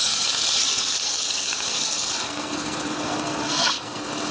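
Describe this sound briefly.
Homemade bench circular saw ripping old teak into thin battens: a steady rasping cut through the wood. There are several short lulls where the upper part of the noise drops away.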